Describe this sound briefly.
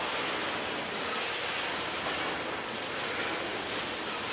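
Norfolk Southern freight train's cars rolling past, steel wheels clacking over rail joints in a steady run of rolling noise.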